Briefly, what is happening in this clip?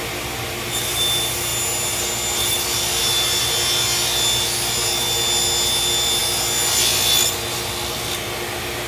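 Delta 36-725 T2 table saw running with a steady motor hum.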